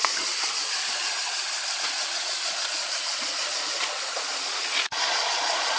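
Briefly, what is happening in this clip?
Small mountain waterfall spilling over red porphyry rock into a natural rock pool: a steady rush of falling, splashing water.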